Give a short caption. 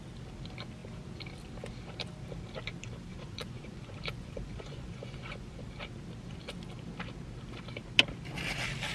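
A person chewing a mouthful of pulled pork cheeseburger, with many small wet mouth clicks.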